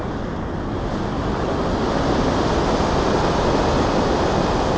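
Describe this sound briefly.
Onboard sound of a Multiplex FunJet Ultra RC jet in flight.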